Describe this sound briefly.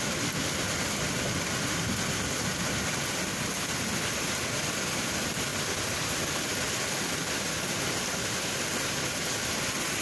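Heavy hail and rain pelting down in a steady, dense roar.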